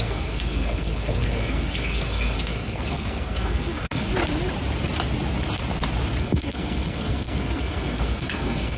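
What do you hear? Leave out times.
Wood cooking fire crackling under a pot of noodles.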